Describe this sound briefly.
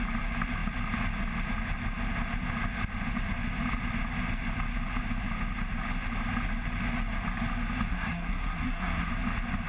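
Flex-wing microlight trike in level cruising flight, its engine and pusher propeller running steadily at constant power, with wind rushing over the microphone.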